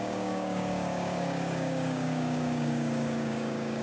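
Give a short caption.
Engines of lifted Chevrolet pickup trucks revving hard as they plow through deep mud, the pitch rising and falling with the throttle.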